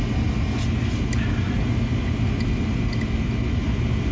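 Steady low room rumble with a few faint clicks as a small diecast toy car is handled in the fingers.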